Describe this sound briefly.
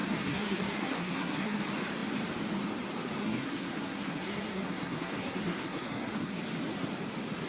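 Freight train of loaded tank cars passing close at speed: a steady rumble and clatter of steel wheels on the rails, right behind the GE diesel locomotives.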